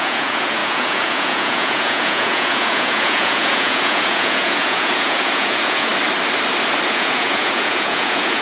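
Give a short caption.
Creek water rushing over rocks and churning into whitewater, a steady full rush of noise.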